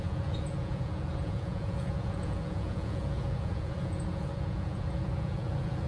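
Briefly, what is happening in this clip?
Renault PR100.3 bus under way, heard from inside the cabin: its 9.8-litre six-cylinder turbodiesel runs at a steady pitch with a low hum, over road noise.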